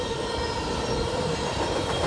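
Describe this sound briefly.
Loaded freight train's covered hopper cars rolling past close by: a steady rumble and rattle of steel wheels on the rails, with clicking over rail joints and thin steady ringing tones above it.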